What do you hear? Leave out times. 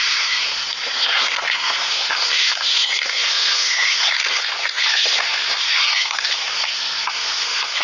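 Birds singing in quick, repeated chirps and trills over a steady rush of flowing water.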